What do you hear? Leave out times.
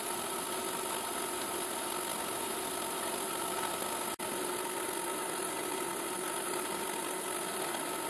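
CNC milling machine running steadily, its slow-turning spindle driving a 0.2 mm engraving bit through the copper of a PCB blank: an even mechanical hum with a few steady tones.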